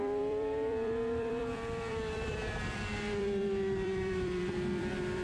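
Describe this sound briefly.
Suzuki GSX-R sportbike's inline-four engine at racing revs, pitch rising and falling with sudden steps at gear changes.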